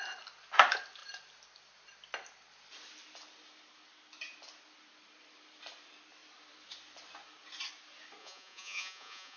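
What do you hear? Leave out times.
Raw chicken pieces being rubbed and turned by hand in a glass bowl: soft, wet handling noise broken by several sharp clinks against the glass.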